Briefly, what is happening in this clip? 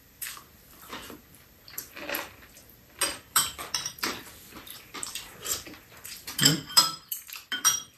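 Steel chopsticks and spoons clicking and clinking against bowls, a mug and a metal serving tray in a run of irregular light knocks, with chewing between them.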